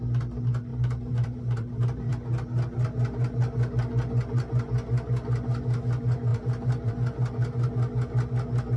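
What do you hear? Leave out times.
A few light clicks.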